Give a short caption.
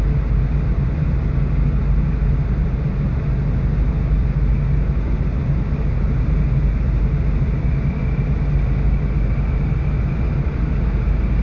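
Steady low engine rumble of a container ship heard from its deck while under way.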